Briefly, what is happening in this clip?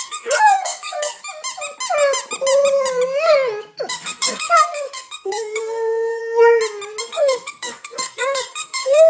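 Alaskan malamute crying: a near-continuous string of high, wavering whines that bend up and down in pitch.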